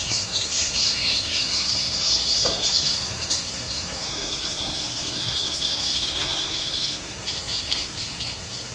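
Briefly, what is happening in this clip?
Outdoor chorus of birds chirping and insects trilling steadily.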